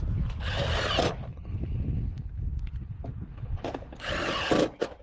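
Cordless impact driver running in short bursts, driving self-tapping screws through aluminum trim coil into the gutter: one burst about half a second in, then two shorter ones near the end.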